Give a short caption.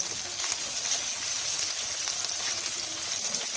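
Köfte meatballs and long green peppers frying in a pan, in the fat rendered from the mince, with a steady sizzle.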